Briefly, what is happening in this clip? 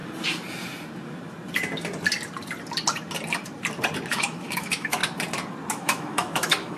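Liquid poured from a plastic jug into a stainless steel bowl, splashing and dripping irregularly.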